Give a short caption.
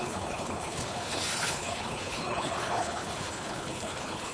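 Wild turkey gobblers gobbling, rapid rattling calls heard several times.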